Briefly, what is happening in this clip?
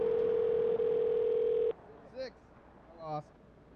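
Telephone ringback tone heard over the phone line.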